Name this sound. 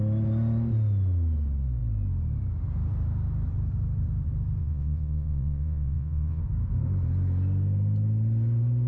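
car engine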